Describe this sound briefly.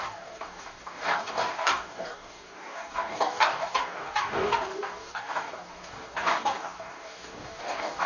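Irregular clattering and knocking of hard objects, many sharp strikes at an uneven rate, over a faint steady hum.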